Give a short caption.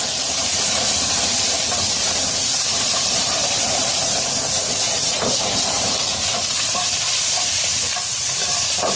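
Food sizzling and frying in a hot wok over a gas flame, a steady hiss, with a few sharp clicks of a utensil against the wok as it is stirred.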